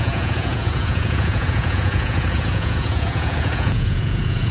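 Motorcycle engines of a group of bikes running at low speed, a steady low rumble, with the rider's own Royal Enfield Interceptor 650 parallel-twin among them. The sound changes abruptly about four seconds in.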